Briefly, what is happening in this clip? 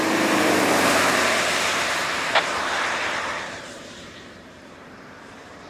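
Fiat Tipo sedan driving past on a track.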